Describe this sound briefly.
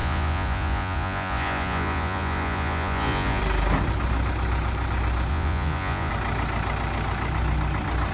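2001 New Holland LB75B backhoe loader's diesel engine running steadily while the backhoe boom is worked to lift a bucket.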